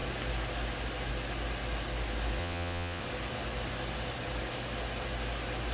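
Electric potter's wheel running with a steady hum and hiss.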